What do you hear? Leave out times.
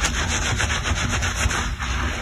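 Fingers scrubbing and massaging shampoo-lathered hair against the scalp: a steady, continuous rubbing and squishing of suds.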